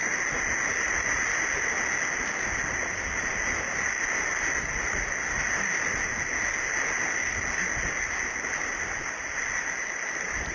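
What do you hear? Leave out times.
Whitewater rapids of a river in very high flood rushing, with water splashing against the bow of a kayak running through them.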